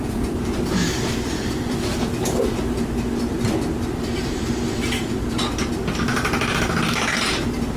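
Pasta machine rolling a sheet of polymer clay through its rollers: a steady mechanical whir and rattle that swells about six and a half seconds in, with a sharp click near the end.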